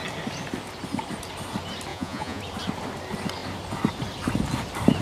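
Horse's hooves beating on a sand arena surface at a canter: a steady run of low hoofbeats that grows louder near the end.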